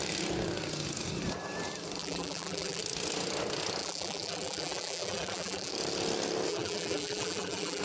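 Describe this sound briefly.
Small engines of several racing lawn tractors running hard as they race past.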